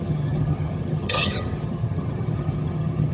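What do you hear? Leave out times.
Metal spoon clinking against a stainless steel pot and plates as saffron rice is spooned out.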